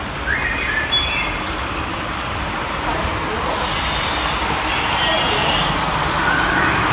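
Indistinct chatter of people in a busy hall over a steady background din, growing slightly louder near the end.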